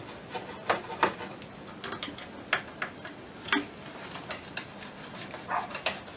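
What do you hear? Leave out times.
Long hand screwdriver undoing the module screws on a metal autopilot rack: irregular scraping and rubbing as the blade turns in the screw heads, with scattered sharp clicks of metal on metal.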